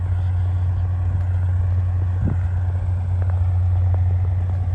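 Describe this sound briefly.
Steady low drone of a running engine, unchanging in pitch and level.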